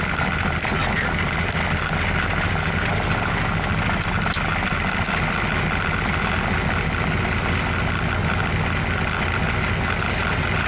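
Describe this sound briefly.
Tecnam P2002 Sierra's four-cylinder Rotax engine and propeller running steadily at low power, heard inside the cockpit as a constant drone.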